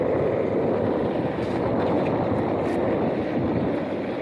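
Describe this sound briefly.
Steady wind rush on the camera microphone together with the rolling roar of Seismic Alpha 80.5 mm urethane longboard wheels on asphalt during a fast downhill skateboard run.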